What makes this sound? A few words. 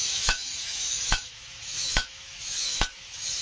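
hammer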